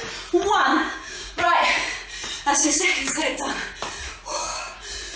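A woman's breathless vocal sounds during hard exercise: gasps and voiced exhalations about once a second, with short wordless vocalising, the sign of her being out of breath from the interval work.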